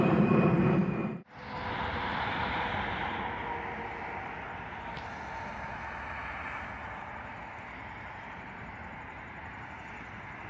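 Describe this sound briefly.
Jet airliner passing overhead: steady engine roar with a high whine that falls slowly in pitch.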